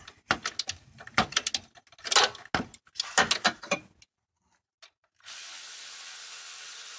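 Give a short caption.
Tools working on engine-bay bolts: rapid ratcheting clicks in short runs.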